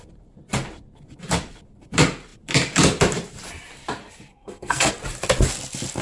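Corrugated cardboard shipping box being opened by hand: a run of crackles, scrapes and flaps bending back, with sharper knocks near the end.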